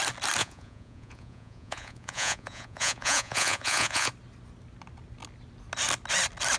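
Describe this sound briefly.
Cordless 20-volt driver driving screws through a wooden block into the bed frame, in short trigger bursts. There are four runs of rapid pulses with pauses between them; the first run is brief.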